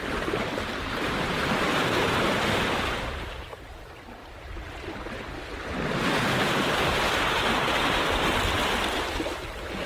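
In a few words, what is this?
water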